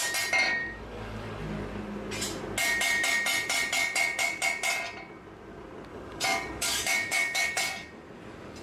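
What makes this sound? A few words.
hammer on anvil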